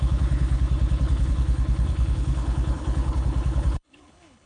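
Motorcycle engine running close by, a loud, steady, fast-pulsing beat. It cuts off abruptly about four seconds in, leaving a much quieter background.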